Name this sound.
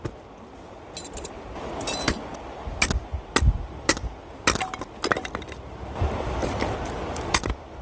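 clinking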